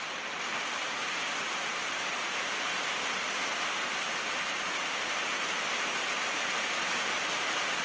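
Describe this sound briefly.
Steady rain pattering on a tin roof, with drips falling from the eave.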